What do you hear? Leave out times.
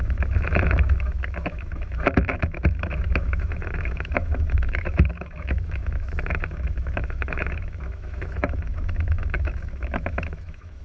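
Wind buffeting the microphone and water rushing along the hulls of a NACRA 5.0 catamaran under sail, with irregular knocks and splashes.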